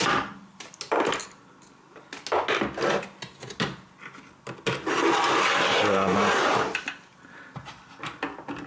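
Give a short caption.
Hands and a screwdriver working on the plastic case and parts of a Triton Enrich electric shower: scattered clicks, scrapes and knocks of screws and hard plastic.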